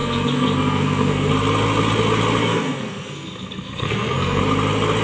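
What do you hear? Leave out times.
JCB backhoe loader's diesel engine working as the front bucket pushes soil, its pitch rising and falling with the throttle.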